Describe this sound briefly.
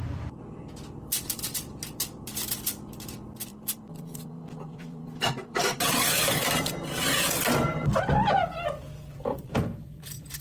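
Metal kitchen tongs clicking and clattering against a foil-lined oven tray as slices of toast are set down one by one.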